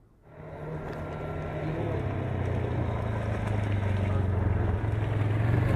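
Small motorbike engine running at a steady speed as the bike rides up and passes close by, growing louder. The sound starts and cuts off suddenly.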